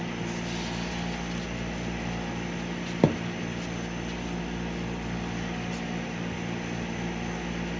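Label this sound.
appliance hum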